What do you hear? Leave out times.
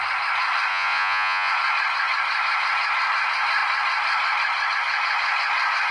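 Model diesel locomotive running along the layout track, making a steady, even running noise that holds at the same level throughout.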